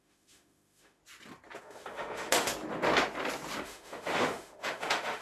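Large flip-chart paper sheets rustling and crackling as pages are lifted and flipped over the top of the pad, starting about a second in and coming in several crinkly bursts.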